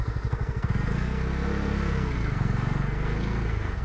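Bajaj Dominar 400's single-cylinder engine running as the motorcycle is ridden; its pitch rises from about a second in and eases back down again. The sound cuts off abruptly at the very end.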